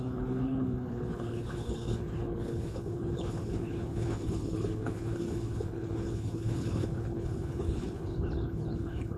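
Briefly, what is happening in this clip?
Stand-up jet ski engine running across the water at a distance, a steady hum.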